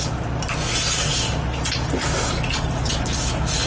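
Eating at a table: soft chewing and mouth noises with a few light clicks of chopsticks and forks against plastic takeaway containers, over a low steady hum.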